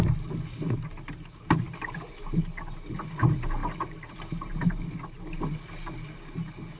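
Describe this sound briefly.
Water sloshing against a canoe's hull in a shallow, stony river, with frequent short knocks and bumps carried through the hull as the canoe is moved along.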